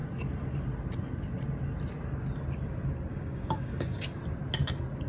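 Metal fork and spoon clinking against a bowl of noodles, a few sharp clinks in quick succession near the end, over a steady low hum.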